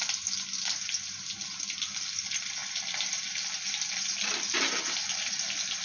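Hot mustard oil sizzling and crackling in a kadhai, with garlic, curry leaves and a dried red chilli frying in it. There is a brief louder spurt of sputtering a little past halfway.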